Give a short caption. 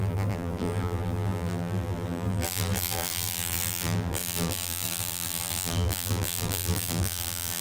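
Aerosol spray can with a straw nozzle hissing in repeated sprays.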